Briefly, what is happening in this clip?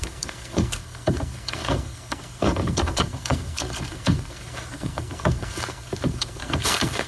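Irregular clicks, knocks and plastic rattles of a 2017 Honda Ridgeline side mirror being worked back and forth to free it from the clip still holding it to the door.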